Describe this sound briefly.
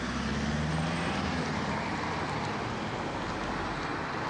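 Street traffic.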